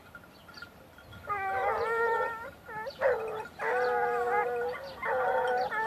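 A pack of Ariégeois scent hounds baying as they run: several voices overlapping in about four long bouts of drawn-out cries.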